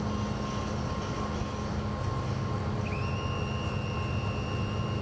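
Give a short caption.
Steady low drone of a ferry's engines heard inside the passenger cabin.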